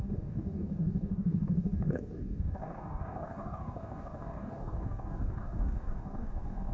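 Muffled underwater rumble, then, about two and a half seconds in, a small Yamaha outboard motor on an inflatable boat running steadily with an even engine hum.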